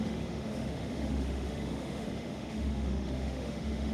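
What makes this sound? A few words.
chainsaw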